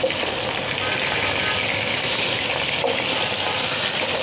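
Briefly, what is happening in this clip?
Beef slices sizzling steadily in hot oil in an electric multi-cooker's non-stick pan, with a few soft clicks as a wooden spoon presses and turns them.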